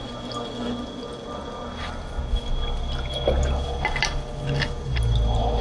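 Sharp metal clicks and clinks as a bowl gouge is handled and fitted into its sharpening jig, several in the second half and the loudest a single click near the end, over a low steady hum.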